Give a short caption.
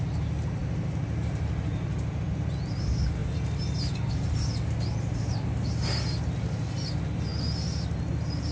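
Feeding pigeons flapping their wings now and then.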